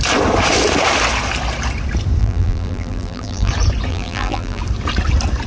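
A child jumping feet-first with knees tucked into a swimming pool: a loud splash about a third of a second in, then water sloshing and lapping as he surfaces.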